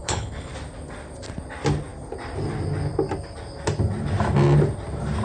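Scattered sharp clicks and light knocks from handling the opened embroidery machine, with a brief low hum and a louder knock near the end.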